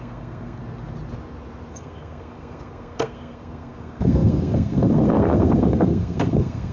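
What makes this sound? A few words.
axe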